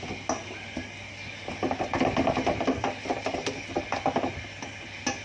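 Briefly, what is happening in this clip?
Wooden spoon stirring and beating a flour-and-water dumpling batter in a stainless steel bowl: scraping with quick knocks against the metal.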